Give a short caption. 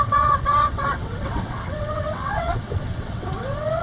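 Backyard chickens clucking and calling at intervals.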